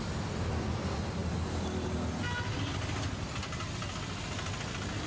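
Road traffic: vehicle engines running steadily, with a short vehicle horn toot about two and a half seconds in.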